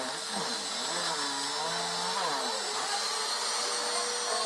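Vacuum cleaner running steadily: a continuous rushing drone with a constant whine, with wavering tones rising and falling over it.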